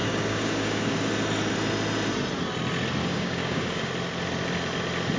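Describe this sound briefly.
LS MT125 sub-compact tractor's diesel engine running steadily.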